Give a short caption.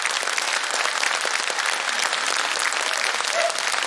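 Theatre audience applauding steadily, many people clapping at once, with a few short voices heard over the clapping.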